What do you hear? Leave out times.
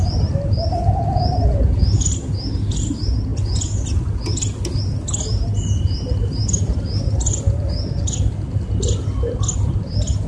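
Small birds chirping.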